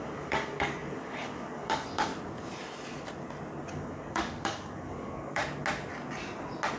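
Sharp taps on a long cardboard box as hands handle it: six pairs of crisp clicks, the two in each pair about a third of a second apart.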